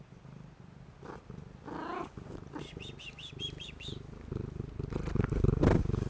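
Blue-eyed white Manx cat purring steadily in greeting, close to the microphone. Scratchy rustling and bumps come from its face and fur rubbing against the camera, loudest about six seconds in.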